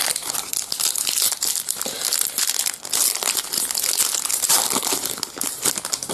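A shiny trading-card pack wrapper being torn open and crinkled by hand, a dense crackling rustle that stops shortly before the end.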